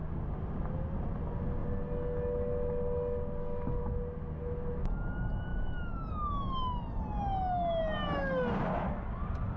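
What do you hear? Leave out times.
Emergency vehicle engine running on the move, with a siren.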